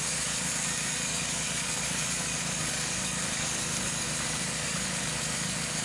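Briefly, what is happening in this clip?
Engine of a portable hydraulic band sawmill running steadily under load while the band blade saws through a log, with dense sawing noise over the engine's drone.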